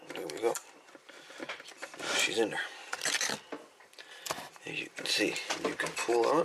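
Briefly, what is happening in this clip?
Handling noise: scattered light clicks, scrapes and knocks of wires and a bench power supply's sheet-metal chassis as the wires are pushed through the grommet hole in its back panel.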